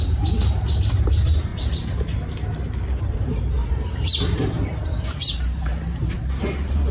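A few short bird chirps, one about four seconds in and a couple more about a second later, over a steady low rumble.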